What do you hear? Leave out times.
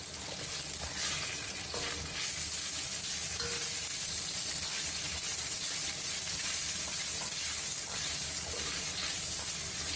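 Pieces of meat frying in oil in a stainless steel wok with a steady sizzle. A metal spatula scrapes and clinks against the pan now and then as the meat is stirred.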